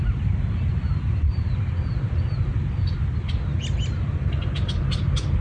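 Wild birds calling: faint high chirps early on, then a quick run of short, sharp notes in the second half, over a steady low rumble.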